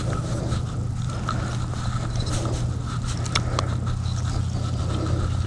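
Scattered light clicks and scrapes of hands handling a caught bass and rummaging at a nylon backpack, over a steady low hum.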